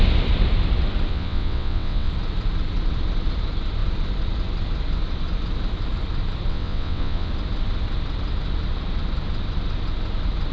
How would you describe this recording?
the square of the station, High-speed train passing through, Footsteps